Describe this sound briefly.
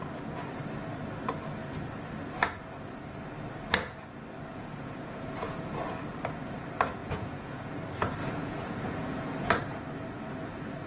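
Kitchen knife slicing through tomatoes and knocking on a wooden cutting board: about ten sharp knocks at uneven intervals, over a faint steady hum.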